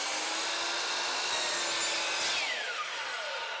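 DeWalt compound miter saw running at full speed as it makes a test cut through crown molding. Near the end its motor whine falls steadily away as the blade coasts to a stop.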